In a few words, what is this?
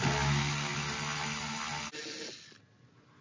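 cordless ratchet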